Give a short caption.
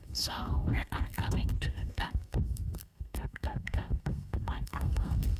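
Close, breathy whispering right on a Blue Yeti microphone, mixed with the dull thuds, rubs and crackles of the microphone being touched and brushed.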